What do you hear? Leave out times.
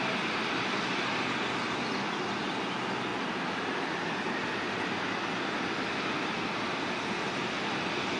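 Jet engines of a McDonnell Douglas MD-11F freighter at takeoff power during its takeoff roll.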